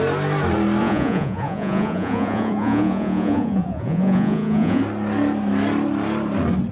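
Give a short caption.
A Dodge Charger doing a burnout with its tyres spinning on pavement. The engine revs up and down over and over, over the hiss of the tyres.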